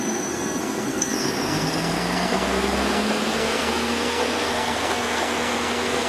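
Steady whirring of running machine-shop machinery, with a low hum that rises in pitch from about a second in and then holds steady.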